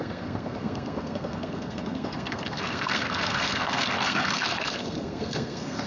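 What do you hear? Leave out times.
Small-water lapping and trickling against a fishing kayak's hull, with a few sharp clicks or knocks.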